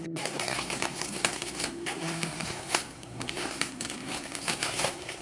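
Plastic bubble wrap crinkling and crackling as hands pull it off a machined metal plate, a steady run of small crackles.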